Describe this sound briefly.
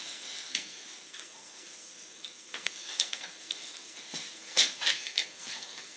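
Irregular clicks, taps and light knocks of hands working on parts in a car's engine bay, over a faint steady hiss.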